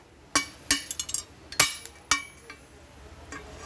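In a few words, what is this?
hammer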